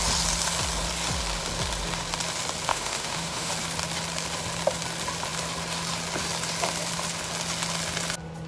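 Chicken pieces sizzling as they fry in oil in a nonstick wok, with light taps and scrapes as a spatula stirs them. The steady sizzle cuts off suddenly a little before the end.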